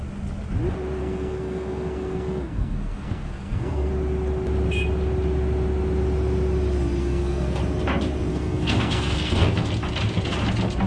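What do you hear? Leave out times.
13-ton tracked excavator's diesel engine running steadily under hydraulic load, with a steady whine that wavers as it slews and works the arm.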